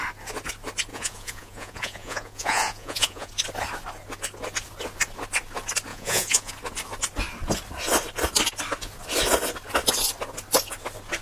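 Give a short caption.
A metal fork clicking and scraping against a metal baking tray as wet enoki mushrooms are lifted from it, with many quick irregular clicks.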